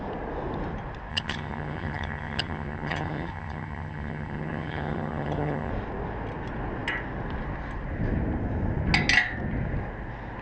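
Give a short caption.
Scattered sharp metal clinks with a short ring, from steel climbing hardware (snap hooks and carabiners) knocking against the step bolts and galvanized steel pole during a tower climb, over steady wind noise on the microphone.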